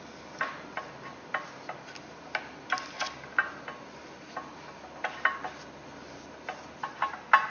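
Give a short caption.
Metal spoon clinking and scraping against a small glass bowl while peanut butter and sweetener are stirred into a thick paste. It is an irregular run of taps and short scrapes.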